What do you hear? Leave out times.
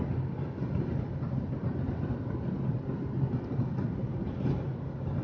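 Steady road noise heard inside a car's cabin at expressway speed: tyre rumble and engine drone with a constant low hum.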